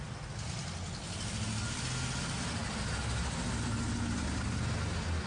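A low engine-like rumble that builds up to its loudest about three and a half to four and a half seconds in and then dies away.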